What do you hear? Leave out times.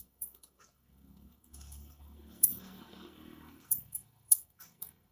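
Small scattered clicks and clinks from hand-sewing a knitted wool doll: glass bangles knocking together and against a glass tabletop.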